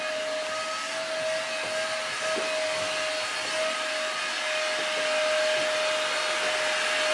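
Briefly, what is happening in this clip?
Upright vacuum cleaner running with a steady whine, growing steadily louder.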